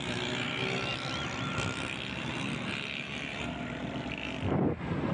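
Motorcycles and cars passing on a busy road in a dense, steady din of engines and street noise, with scattered high tones in it and a louder surge near the end.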